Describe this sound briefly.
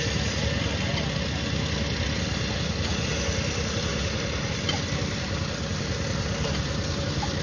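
Vibratory plate compactor's small petrol engine running steadily, with a constant low hum, as it compacts sand fill.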